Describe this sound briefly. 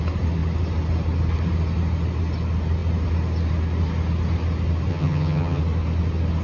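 Steady low mechanical hum that holds unchanged throughout.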